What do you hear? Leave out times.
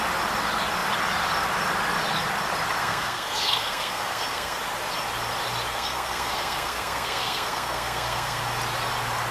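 Steady outdoor ambience: a low rumble and hum under an even wash of noise, with faint short bird chirps now and then.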